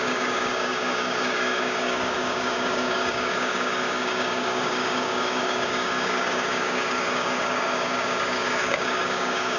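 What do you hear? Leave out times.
Drill press running, its quarter-inch bit cutting steadily down through a metal block held in a vise.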